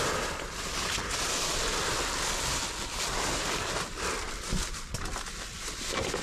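Thin plastic grocery bag rustling and crinkling as it is rummaged through and handled, with a brief sharper sound near the end.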